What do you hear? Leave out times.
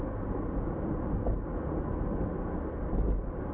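A car driving: a steady, deep rumble of engine and road noise, with faint scattered clicks and knocks.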